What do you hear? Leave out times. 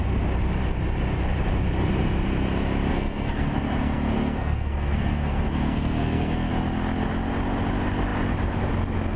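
Motorcycle engine running under way, heard from on board over a steady rushing noise. Its pitch rises and falls as the throttle is opened and eased through the curves.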